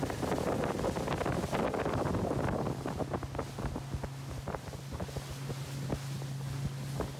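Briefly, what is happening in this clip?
Small inflatable motorboat under way.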